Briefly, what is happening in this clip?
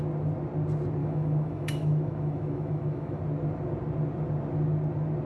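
Spray-booth machinery running.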